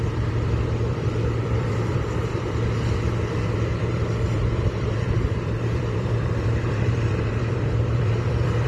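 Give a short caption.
An engine running steadily, a constant low hum with no change in speed.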